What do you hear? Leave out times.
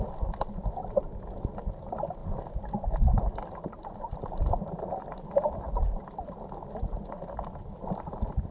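Muffled underwater sound from a camera held below the surface: low rumbling water movement and gurgling, with scattered small crackles and swells.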